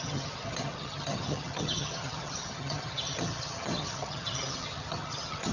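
Hammer blows on the wooden planking of a boat hull under construction: sharp knocks, mostly in twos and threes about half a second apart, with pauses of a second or more between the groups.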